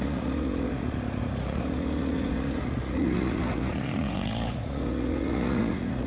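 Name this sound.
motorcycle engine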